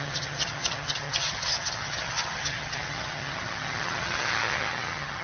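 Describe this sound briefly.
A hand wet-sanding a plastic headlight lens: a rubbing hiss with many small clicks and ticks.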